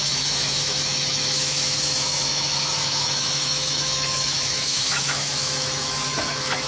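Two-head wood drilling, cutting and milling machine running, its motors and cutters keeping up a steady hum with a hiss over it. There are a few light knocks from about four and a half to six and a half seconds in.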